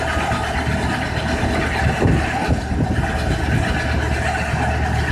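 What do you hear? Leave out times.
Erin TD125T (Fintec 540) mobile screener's Deutz diesel engine running steadily alongside a working wheel loader, whose reversing alarm beeps on and off.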